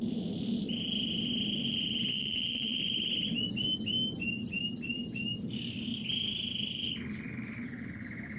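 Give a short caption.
Hybrid male canaries singing hard, in breeding condition: long held notes and fast trills and rolls.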